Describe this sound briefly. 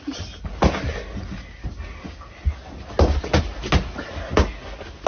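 Padded boxing gloves landing punches on bare bodies.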